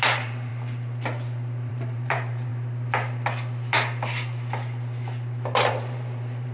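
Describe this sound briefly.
A kitchen knife chops fruit into chunks on a plastic cutting board: sharp, irregular taps in short runs with pauses between them. A steady low hum runs underneath.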